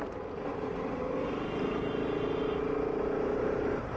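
Motorcycle engine running at low road speed over road noise, its hum growing a little louder for a couple of seconds and dropping back about four seconds in.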